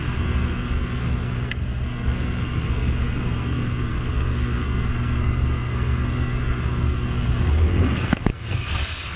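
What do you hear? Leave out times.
Small propeller plane's engine droning steadily through the open jump door.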